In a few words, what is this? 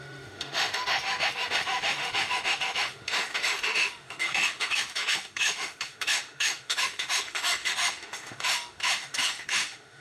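hammer and anvil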